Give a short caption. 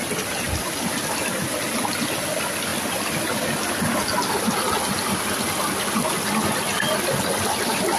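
Shallow mountain stream trickling steadily over rocks and small cascades.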